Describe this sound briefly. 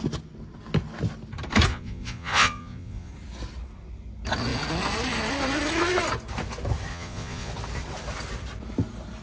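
Clicks and knocks of someone moving about inside a camper van and at its clothes closet.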